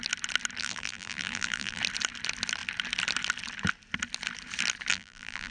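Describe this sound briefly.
Heavy rain and rushing riding wind on a GoPro Hero3 mounted on a motorcycle: a steady hiss crackling with rain drops striking the camera, with a low steady hum underneath.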